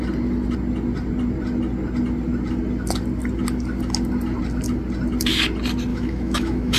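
Metal fork moving through wet instant ramen noodles in a foam Cup Noodles cup, with soft squishes and a scatter of small clicks and scrapes from about two and a half seconds in, the loudest scrape a little past the middle. A steady low hum runs underneath.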